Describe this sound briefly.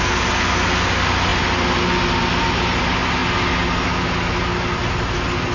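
LORAM rail grinder train passing close by, its diesel engines running loud and steady.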